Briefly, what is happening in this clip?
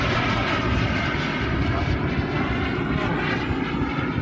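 Single-engine RC model jet flying past, its engine a steady rushing whine.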